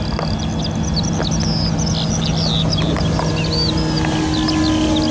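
Electric motor and 19x8 wooden propeller of a large radio-controlled Stampe SV4b biplane droning steadily in flight, growing gradually louder, while birds chirp and twitter throughout.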